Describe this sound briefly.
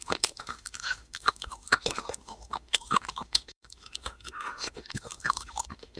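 Close-miked biting and chewing of hard edible clay 'slate' sticks: rapid runs of sharp, crisp crunches that come in bouts with brief lulls between.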